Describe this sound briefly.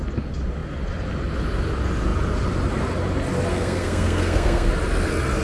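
City street traffic.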